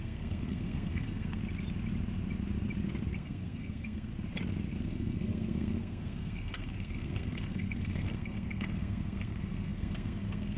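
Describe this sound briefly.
Motorcycle and trike engines running steadily, with scattered light clicks.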